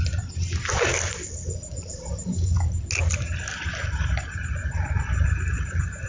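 A fishing rod cast out with a short swish of rod and line about half a second in, then a sharp click a couple of seconds later. After that the fishing reel winds the lure back with a steady whir, over a low rumble.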